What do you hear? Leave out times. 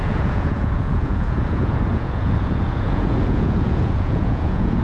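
A car driving through city traffic: steady engine hum and tyre-on-road noise, heaviest in the low end, with no sudden events.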